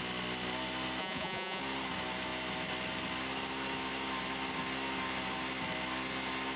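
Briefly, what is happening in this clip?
Honda CD70's small single-cylinder four-stroke engine idling steadily while its carburettor mixture screw is turned, the idle pitch shifting slightly now and then. The mixture is being set leaner to cure black smoke from a rich-running engine.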